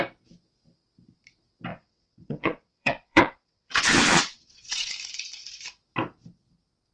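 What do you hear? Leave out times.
A tarot deck being shuffled by hand: a few light taps and clicks of the cards, three quick noisy shuffles each made of a short burst and a longer cascade of cards.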